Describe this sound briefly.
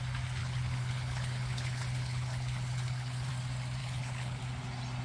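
Rosemary lamb chops sizzling and crackling in a frying pan over a camp stove, with a steady low hum underneath.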